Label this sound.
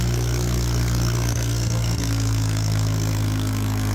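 tractor engine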